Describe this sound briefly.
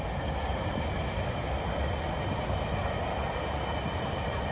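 Container flat wagons of a long freight train rolling past.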